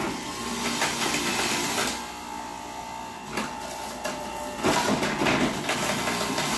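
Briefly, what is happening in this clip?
Electric centrifugal juicer running with a steady whine.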